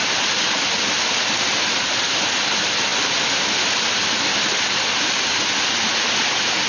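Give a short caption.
Water of a shallow forest stream rushing and cascading over rocks.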